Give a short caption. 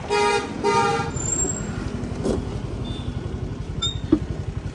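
Vespa scooter's single-cylinder engine idling steadily.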